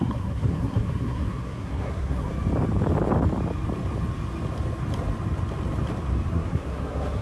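Wind buffeting the microphone over the steady low drone of a motorcycle engine while riding, with a stronger gust about two and a half seconds in.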